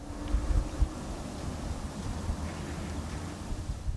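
Wind buffeting the microphone: a gusty low rumble with hiss, peaking about a second in.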